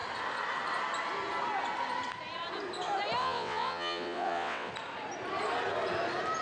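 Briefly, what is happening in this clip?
Basketball dribbled on a hardwood gym floor during play, with players and spectators calling out around it.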